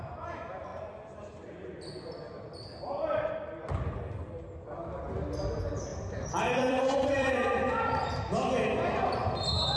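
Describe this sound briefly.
Basketball bouncing on a hardwood gym floor during play, with players' and spectators' voices calling out at intervals and echoing in the large hall.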